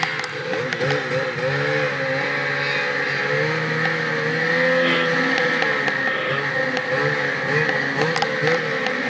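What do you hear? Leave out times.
Snowmobile engine running hard through deep snow, its pitch rising and falling as the throttle is worked, with a steady whine over it and scattered sharp ticks.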